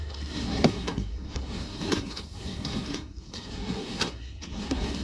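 Drain inspection camera's push rod being fed into the pipe: irregular rubbing, rattling and clicks over a low steady hum.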